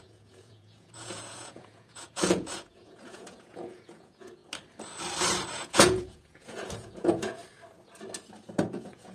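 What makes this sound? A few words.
cordless drill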